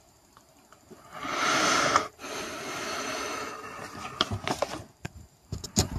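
A person's breathy exhale about a second in, then a softer rush of breath, followed by a few faint clicks and knocks.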